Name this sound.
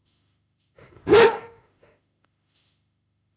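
dog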